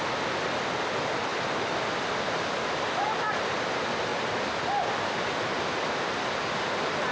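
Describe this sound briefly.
Waterfall rushing steadily.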